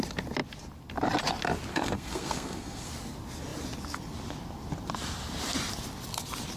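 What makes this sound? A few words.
tackle handling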